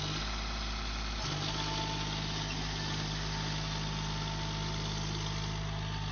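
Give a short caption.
John Deere 5050D tractor's three-cylinder diesel engine running at low revs.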